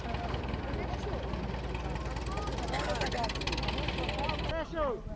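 Farm tractor engine running steadily close by, a low even hum with faint voices over it; the engine sound cuts off abruptly about four and a half seconds in.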